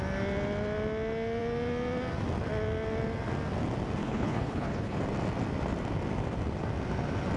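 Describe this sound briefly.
Motorcycle engine accelerating hard, its pitch climbing in rising sweeps through the gears, under heavy wind rush on the helmet microphone.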